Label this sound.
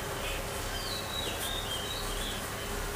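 bird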